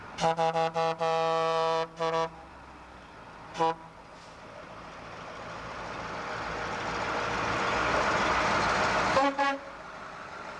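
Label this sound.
truck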